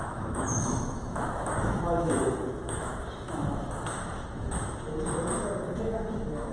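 Celluloid-style table tennis ball struck back and forth in a steady rally, clicking off rubber paddles and the table about twice a second, with a louder hit near the end.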